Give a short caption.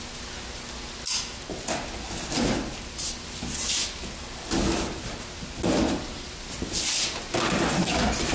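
Cardboard box being opened and unpacked by gloved hands: flaps and contents rustling and scraping, with scattered light knocks.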